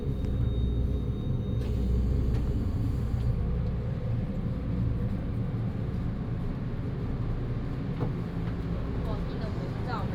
Trains, Arrival Terminal, From the station platform towards the exit
16 August 2016, ~20:00